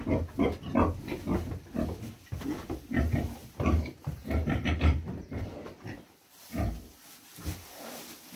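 A heavily pregnant sow, close to farrowing, grunting in short repeated grunts about three a second. The grunts die away about five and a half seconds in, leaving fainter rustling as she noses in the straw.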